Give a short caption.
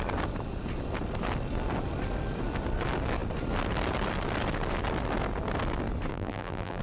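Steady riding noise on a motorcycle under way: wind buffeting the microphone over the bike's running engine.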